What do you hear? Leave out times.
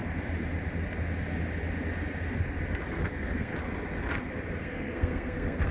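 Steady low drone of a large mobile boat hoist's diesel engine running, with wind buffeting the microphone.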